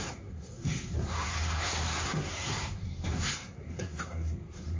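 Cardboard product boxes handled by hand: rubbing and sliding against each other and against the hands as one small box is picked up and turned over, with a louder scrape about two seconds in.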